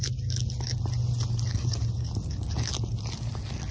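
A cat chewing something crunchy close to the microphone: a run of irregular crunches and crackles over a steady low hum.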